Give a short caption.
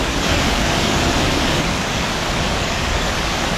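Minoh Falls, a tall waterfall, pouring into its plunge pool: a steady, even rush of falling water.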